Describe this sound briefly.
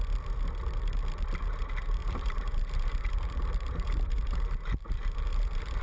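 Steady rolling rumble and rattle of a dog scooter running fast over a rough dirt trail, carried through the camera on its handlebar.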